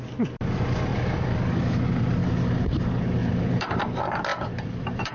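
A diesel engine running at a steady idle, with a few sharp clicks and clanks about three and a half seconds in and again near the end.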